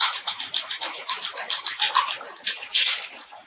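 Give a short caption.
Battery-powered crawling crab toy's small motor and plastic gears running, a thin fizzy rattle with many small irregular clicks.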